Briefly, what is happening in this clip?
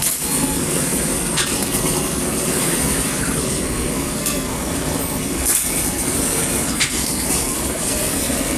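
An automated flatbread oven and dough-sheeting machine running: a steady mechanical hum and burner rush.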